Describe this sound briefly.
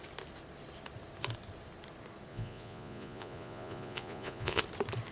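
Small metal clasps of a handbag shoulder strap clicking and tapping as they are fitted onto the bag's tiny metal rings: faint scattered clicks.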